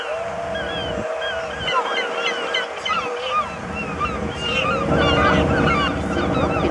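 A flock of birds calling, a dense run of short down-slurred calls, over the steady hum of ship engines in the harbour.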